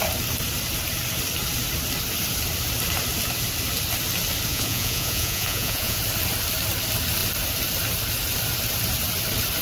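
Chopped onions and curry leaves frying in hot oil in a nonstick pan: a steady sizzle, with a steady low hum underneath.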